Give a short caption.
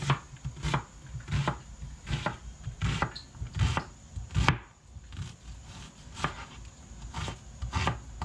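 Knife chopping vegetables on a cutting board.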